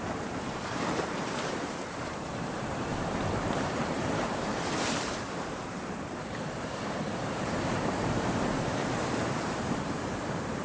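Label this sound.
water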